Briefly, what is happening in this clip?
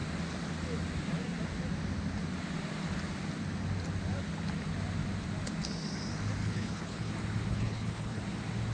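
Steady low wind rumble on the microphone, with water sounds from a kayak being paddled across a lake.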